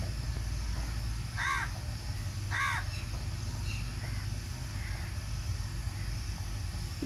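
A crow cawing twice, about a second apart, over a steady low rumble.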